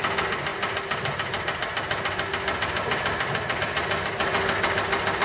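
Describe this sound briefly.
Diesel engine of a concrete mixer truck running steadily during a pour.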